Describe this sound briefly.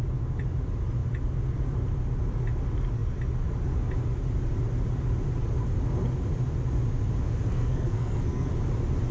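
Cabin noise inside a Tesla Model Y Long Range AWD under hard acceleration to over 200 km/h: a steady, deep road and wind rumble that grows slowly louder as speed builds.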